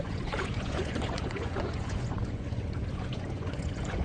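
A boat's engine running with a steady low hum, with scattered small knocks and rubbing of a hand on the microphone.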